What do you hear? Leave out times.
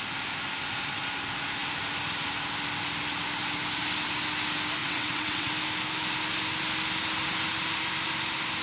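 Turbine engine and rotors of a giant RC model Bell 206 JetRanger helicopter running steadily, with a high turbine whine over the rotor noise.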